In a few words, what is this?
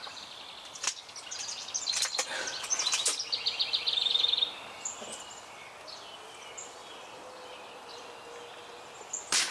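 air rifle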